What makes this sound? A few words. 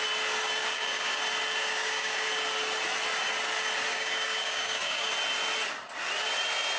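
hair dryer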